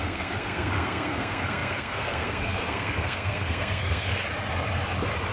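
Steady rushing of a rocky forest creek, with a low rumble of wind on the microphone.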